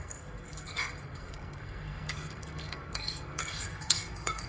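Metal spoon scraping and clinking against a stainless steel mixer jar and bowl while thick curd and ground paste are spooned out, with a few sharper clinks near the end.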